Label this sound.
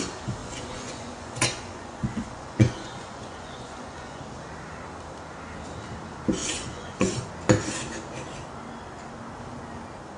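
kitchenware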